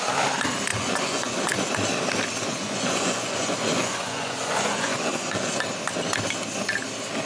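Handheld gas-cartridge torch burner hissing steadily as it blasts flame into kindling, with many sharp knocks and taps of a knife splitting kindling on a wooden chopping round.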